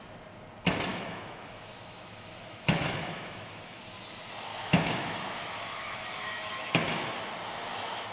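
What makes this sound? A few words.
nail gun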